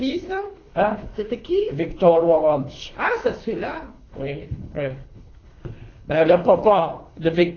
Court-St.-Étienne, Belgique - Old man memories
An old man testimony : Jozef Donckers. He worked on a local paper mill.